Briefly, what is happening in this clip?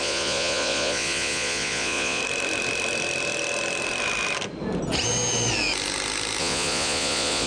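Cordless impact drivers hammering long 20 cm screws into a stacked wooden block, a continuous rattling run.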